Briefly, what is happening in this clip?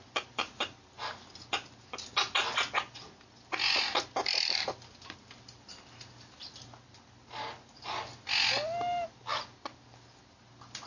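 A small white cockatoo biting and chewing raw pumpkin: many quick beak clicks and crunches, broken by a few short chirps, whistles and squawks from the bird.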